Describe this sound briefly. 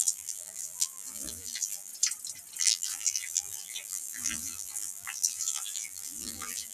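Water dripping in irregular small ticks, with a few soft low thumps now and then.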